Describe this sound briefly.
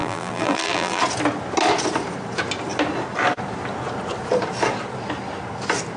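Sharp clicks and taps of hands working a wire and a plastic crimp connector.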